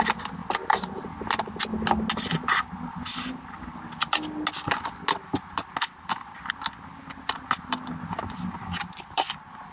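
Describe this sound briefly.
Solid wooden Cuboro blocks knocking and clacking together as they are set into place on a stack, in scattered sharp knocks.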